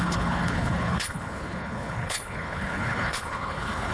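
Hand hammer striking a hot steel cleaver blank, cut from a truck leaf spring, on an anvil: sharp metallic blows about a second apart, each with a brief high ring.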